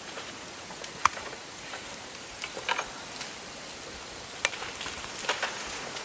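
Scattered sharp snaps and light crackles of twigs and dry brush in a forest: a few single cracks spaced a second or more apart, the loudest about a second in, over a faint steady hiss.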